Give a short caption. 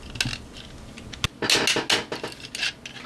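Hard plastic clicks and knocks as 3D-printed PLA parts are handled and plastic ball bearings are pressed onto shafts and into a bearing housing.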